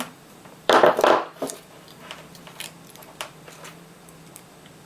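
Handling noise from 18650 lithium-ion cells and multimeter test probes being moved and set down on a paper-covered desk. There is a thump at the start, a short clatter of knocks about a second in, and then a few light clicks.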